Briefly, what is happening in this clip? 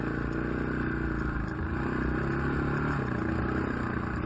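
KTM 690 enduro motorcycle's single-cylinder four-stroke engine running under way on a dirt trail, its pitch rising and falling continually.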